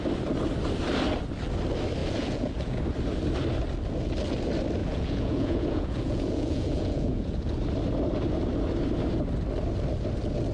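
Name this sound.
wind noise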